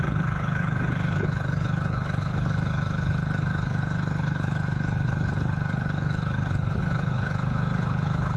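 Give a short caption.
Small engine of a walk-behind rotary tiller running steadily while its tines churn the soil.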